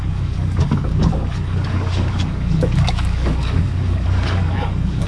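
A boat's engine running steadily as a low hum, with wind and water noise over it.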